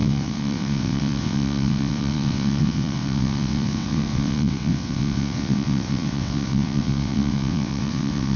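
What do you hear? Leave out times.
Fast river current rushing and churning around a wooden obstacle in the stream, a steady noise, with wind buffeting the microphone low down.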